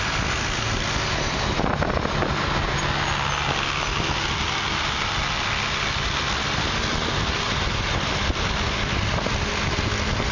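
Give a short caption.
Continuous wind rush on the microphone from travelling along a road, over the running engines and tyre noise of road traffic.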